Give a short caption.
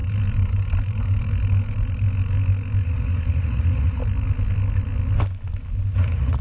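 Mountain bike rolling along a gravel forest road: a loud, steady low rumble of the ride.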